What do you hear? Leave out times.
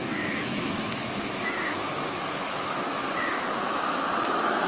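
ATR 72 twin-turboprop airliner landing and rolling out, its engines and propellers running steadily.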